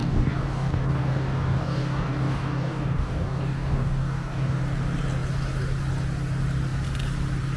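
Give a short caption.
An engine running steadily at an even pitch.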